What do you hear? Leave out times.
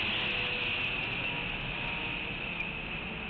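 Steady loud rushing noise, strongest as a high hiss, fading slowly, with a faint tone that glides slowly down.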